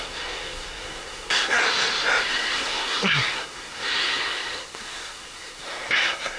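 Heavy breathing from men struggling, with a few sharp gasps and strained exhalations whose pitch drops, one man held pinned to the ground by the other.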